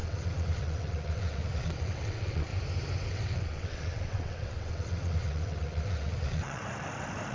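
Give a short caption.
Armoured military vehicles driving in a column: a heavy engine and track rumble with a fast, even low pulsing.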